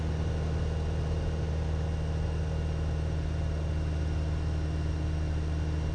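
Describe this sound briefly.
Piper Warrior's four-cylinder Lycoming engine and propeller giving a steady, even drone in level cruise, power set back to about 2300 rpm.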